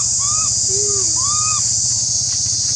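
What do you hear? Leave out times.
Steady high-pitched chorus of insects, with short chirping calls scattered over it, mostly in twos and threes.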